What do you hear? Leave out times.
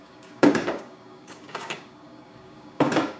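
Toner cartridges being lifted out of a Canon imageCLASS MF643Cdw's toner drawer and set down on a table: a series of about five plastic knocks and clatters.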